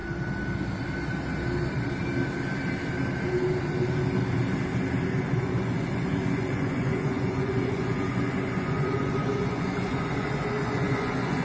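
PKP Intercity Pendolino (ED250) electric high-speed train passing through a station without stopping. A steady rush of wheels on rail and air along the carriages, with faint steady tones under it. It swells as the train arrives and stays loud while the carriages go by.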